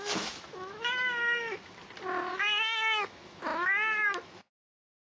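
Domestic cat meowing close up: a short call, then three drawn-out meows of about a second each, with a short thud about half a second in. The sound cuts off suddenly near the end.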